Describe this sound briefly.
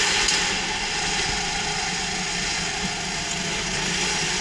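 Racing kart engine running hard, heard from on board over a steady rush, its pitch dropping and climbing again as the kart slows for corners and speeds up on the straights.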